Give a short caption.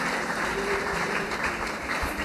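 Congregation applauding.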